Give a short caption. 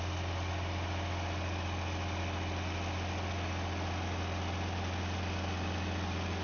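John Deere 4320 tractor's turbocharged six-cylinder diesel running steadily under load while driving a power harrow through the soil.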